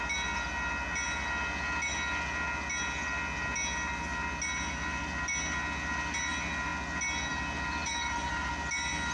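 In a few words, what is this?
train bell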